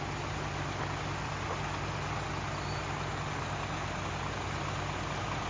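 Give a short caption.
Ram 2500 pickup truck's engine idling steadily, a low even hum.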